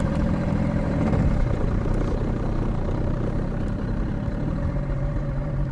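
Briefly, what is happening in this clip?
Fishing boat's engine running steadily as the boat gets under way.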